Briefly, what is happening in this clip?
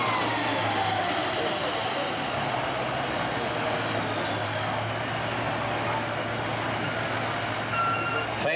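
Turbocharged diesel pickup truck engine running at full throttle while pulling a weighted sled, its steady pitched note carried under a turbo whistle.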